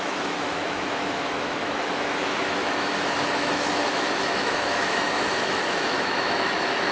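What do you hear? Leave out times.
Machinery of a UV coating line for wood blind slats running: a steady machine hum with scattered clicks and knocks.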